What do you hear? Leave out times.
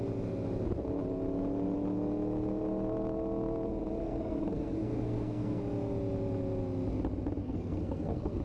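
Sportbike engine running under way on the road, its note rising and falling gently with the throttle.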